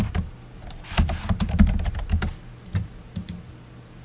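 Typing on a computer keyboard: a quick run of keystrokes for about two and a half seconds, then a few spaced ones.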